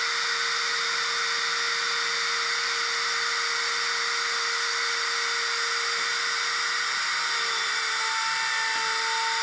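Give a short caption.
Home-built CNC PCB drilling machine running, its small spindle motor giving a steady high whine as it drills holes in a circuit board.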